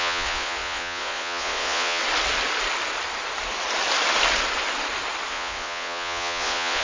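Ocean waves washing on a shore: a low, steady hiss that swells twice, about two and four seconds in.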